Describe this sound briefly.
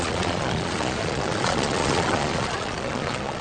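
Steady wind and water sound around a small boat at sea, with a constant low hum underneath.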